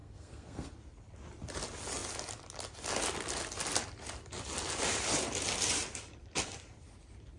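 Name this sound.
plastic bag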